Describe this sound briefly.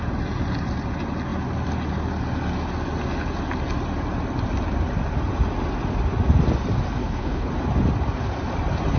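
Diesel engine of a water tanker truck running as the truck pulls slowly away, a steady low rumble.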